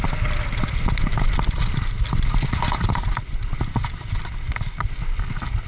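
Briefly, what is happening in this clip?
Mountain bike descending rough rocky singletrack: a steady low rumble from the tyres on the ground, broken by frequent sharp knocks and rattles as the bike hits rocks and bumps.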